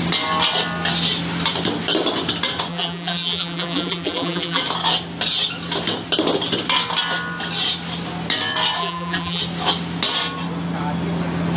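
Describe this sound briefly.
Steel ladle scraping and clanking against a large wok as hakka noodles are tossed and stir-fried, the hits coming in quick irregular runs, some with a short metallic ring. A steady sizzle and a steady low hum run beneath.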